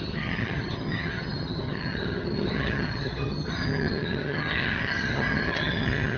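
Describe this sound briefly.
Small birds chirping and singing together, a dense overlapping run of short high calls.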